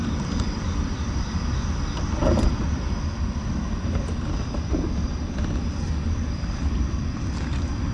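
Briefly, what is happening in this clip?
Steady low rumble of outdoor background noise.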